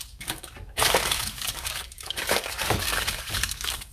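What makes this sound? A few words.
aluminium foil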